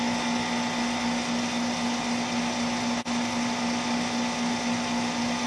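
Steady electrical hum with one strong low tone over a hiss, from an air-conditioner's outdoor unit running under load, with a very brief dropout about three seconds in.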